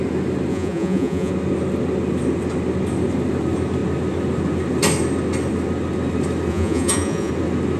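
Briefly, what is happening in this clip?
Diesel engine of a Hyster reach stacker container handler running steadily with a low rumble while it holds a 20-foot shipping container.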